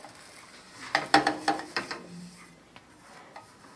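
Spatula knocking and scraping against a frying pan while a flour tortilla is lifted and turned, with a quick cluster of sharp clacks about a second in.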